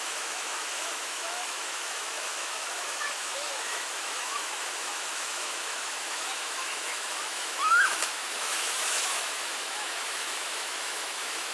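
Steady rush of water pouring down a smooth granite slope into a pool. About seven and a half seconds in, a short rising shout and a louder burst of splashing come as a person slides down into the water.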